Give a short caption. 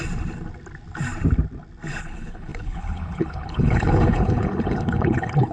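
Scuba diver's regulator breathing underwater.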